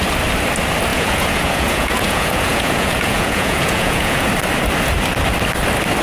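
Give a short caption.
Steady rain falling, an even hiss sprinkled with sharp individual drop hits.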